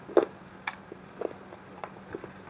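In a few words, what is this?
clay pot chewing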